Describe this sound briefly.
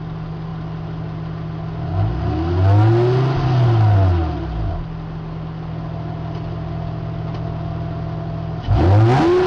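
Acura TL's 3.2-litre V6 exhaust.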